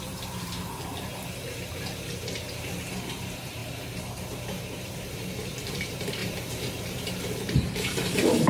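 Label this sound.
water tap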